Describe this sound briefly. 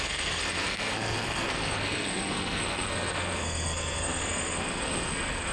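Electric motor and propeller of an Ikarus Shock Flyer indoor model plane, heard from a camera on board.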